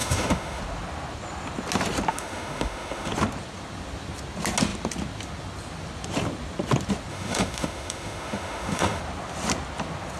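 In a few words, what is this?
knocks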